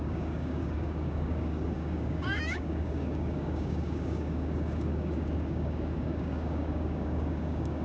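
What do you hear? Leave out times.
Steady low drone of an airliner cabin: engine and air noise at an even level throughout. Over it, a toddler's short high-pitched squeals rise and fall several times.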